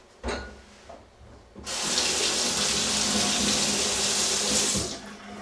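Kitchen tap running into a sink for about three seconds, then shut off. A short thump comes just before it, about half a second in.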